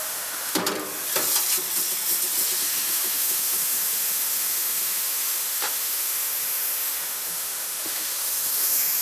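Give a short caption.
Metal pots and pans clattering in a stainless-steel kitchen sink.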